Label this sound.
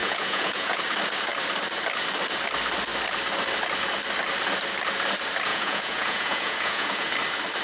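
wrapping machine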